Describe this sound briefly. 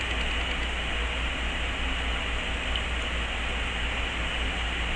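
Steady background hiss with a low hum underneath, even throughout, with no distinct events: the room and recording noise of a home video setup.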